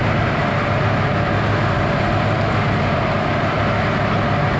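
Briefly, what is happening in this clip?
Log loader's diesel engine and hydraulics running steadily, a constant loud drone.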